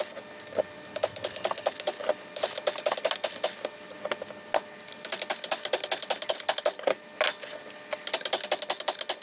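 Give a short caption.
Hammer and pin punch driving out the rivet pin that holds the crank handle to the gear of a Ford tractor leveling box.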